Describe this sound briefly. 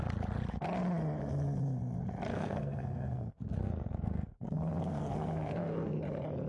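A dog growling viciously in long, continuous growls.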